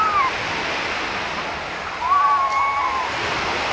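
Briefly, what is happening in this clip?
Steady rushing of wind and surf.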